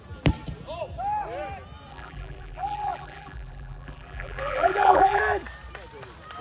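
A rubber kickball struck once with a sharp smack about half a second in, followed by players shouting and calling out across the field, loudest a little past the middle.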